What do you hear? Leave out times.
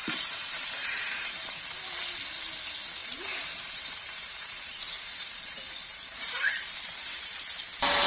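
Catla fish steaks coated in turmeric sizzling as they fry in hot oil in an aluminium karahi, a steady high hiss.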